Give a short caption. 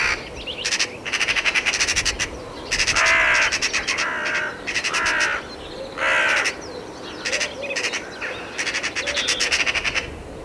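Corvids calling.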